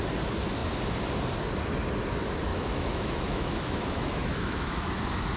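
Waterfall rushing steadily into a pool, a constant loud wash of falling water.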